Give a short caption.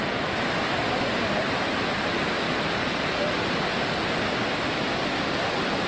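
Water pouring over a weir's concrete spillway.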